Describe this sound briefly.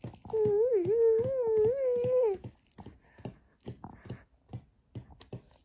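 Crisp crunches of a toddler biting and chewing a large puffed rice cracker.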